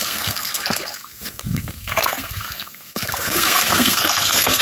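Mountain bike front tyre ploughing through deep floodwater, water splashing and sloshing around the wheel, with a quieter spell in the middle. About three seconds in the sound jumps abruptly to a steady rush of the bike riding on.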